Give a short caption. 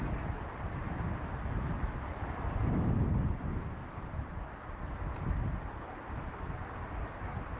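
Wind buffeting the microphone in gusts over a steady outdoor hiss.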